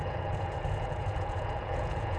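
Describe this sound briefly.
Steady wind rumble and road noise on a handlebar-mounted action camera while riding a road bike, loud and unbroken, heaviest in the low end.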